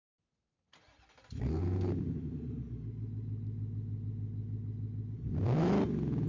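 2024 Ford Mustang GT's 5.0 L V8 with a MagnaFlow xMOD cat-back exhaust (muffler module, Track mode), cold-started and heard from outside the car. About a second and a half in the starter cranks briefly; the engine catches with a flare of revs and settles to a steady idle. Near the end one quick rev rises and falls back to idle.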